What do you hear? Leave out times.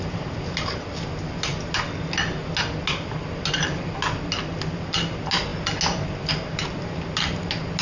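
A spatula clicking and scraping against a glass bowl while stirring semolina and buttermilk into a thick paste.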